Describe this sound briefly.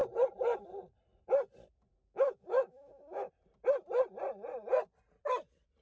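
Carolina dog barking in quick runs of several short barks with brief gaps, inside a car.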